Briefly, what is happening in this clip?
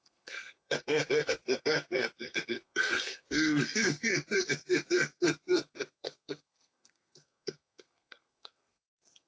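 A man laughing hard.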